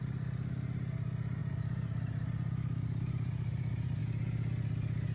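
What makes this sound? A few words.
motorcycle engine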